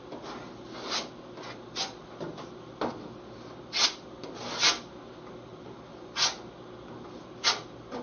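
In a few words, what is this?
filler spreader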